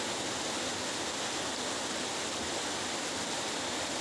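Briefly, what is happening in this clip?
Heavy rain pouring steadily onto flooded ground, splashing into standing water: an even, unbroken hiss.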